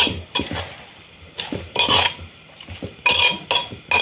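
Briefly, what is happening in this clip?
Metal spoon clinking and scraping against an earthenware mortar while a chopped mushroom salad is stirred. It starts with a few light taps.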